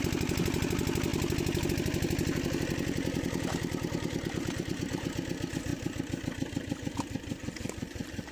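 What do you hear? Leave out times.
Boat engine running steadily with a fast, even chugging.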